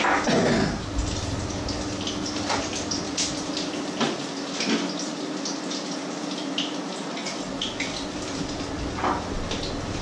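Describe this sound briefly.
Patties frying in pans on an electric stove, a crackling sizzle with many small pops, over a steady low hum.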